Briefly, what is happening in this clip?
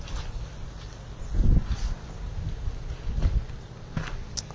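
Footsteps and the knocks of a plastic nursery pot being handled and set down on a wooden table.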